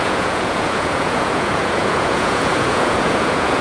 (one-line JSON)
{"title": "Qianzhouzi, Tamsui Dist., New Taipei City - Sound of the waves", "date": "2016-04-15 09:52:00", "description": "Sound of the waves\nZoom H2n MS+XY", "latitude": "25.22", "longitude": "121.44", "altitude": "13", "timezone": "Asia/Taipei"}